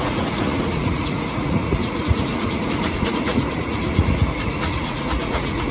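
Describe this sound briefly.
Pet grooming vacuum running steadily, its motor humming as the hose nozzle is drawn through a thick double coat of dog fur.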